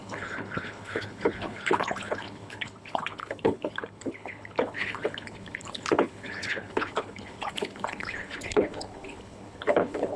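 Muscovy ducks dabbling and dipping their bills and heads into a shallow plastic kiddie pool while hunting feeder fish: irregular splashes, drips and slaps of water. The two sharpest splashes come a little before three and a half seconds in and near the end.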